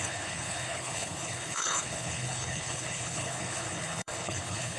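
Steady low hum, with one brief scrape of a utensil against the aluminium cooking pot about two seconds in.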